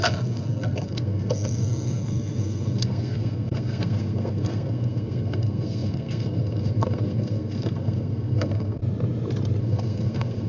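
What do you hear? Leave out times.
Steady low room hum with scattered small clicks, taps and rustles from hands handling wires and circuit boards being hot-glued into place.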